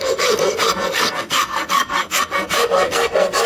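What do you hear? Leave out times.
Rasp filing a wooden hatchet handle to shape, in quick, even back-and-forth strokes that keep up steadily.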